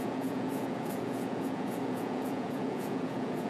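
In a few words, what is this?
paintbrush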